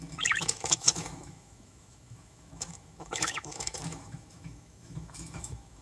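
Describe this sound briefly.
Budgerigar hen shifting about in a wooden nest box on wood shavings: scattered knocks and scratching on the wood, with a couple of short chirps.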